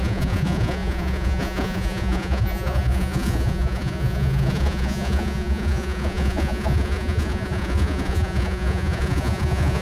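Inside the cabin of an SA132 diesel railbus on the move: the diesel engine's steady low drone with the rumble of wheels on the track and a few sharp clicks.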